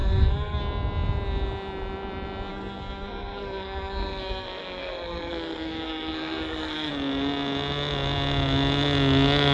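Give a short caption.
RC model airplane's motor and propeller droning in flight with a high whine.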